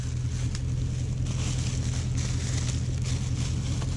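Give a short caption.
A vehicle engine idling steadily under rustling and scraping of trash being handled.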